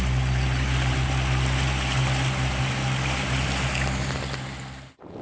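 Yamaha 70 hp outboard motor running steadily at speed, with water rushing in the wake. It fades out about five seconds in, and wind noise on the microphone takes over near the end.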